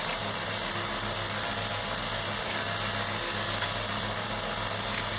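Kubota U35-4 mini excavator's diesel engine running at a steady speed.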